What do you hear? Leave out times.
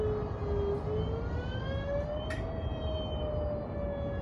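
Mini Whelen siren sounding a slow wail, heard from a distance.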